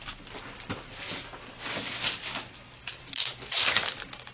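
Plastic trading-card packaging being handled, crinkling and tearing in short rustles, with two quick loud rips a little past the middle.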